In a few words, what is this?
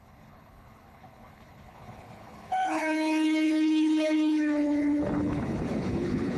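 electric train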